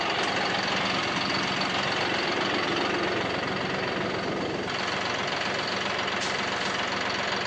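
Tractor engine running steadily, heard close up.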